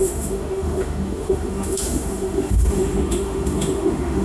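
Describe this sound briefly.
Powdered spices being shaken and tapped out of their containers into a plastic tub on a kitchen scale: scattered taps and clicks.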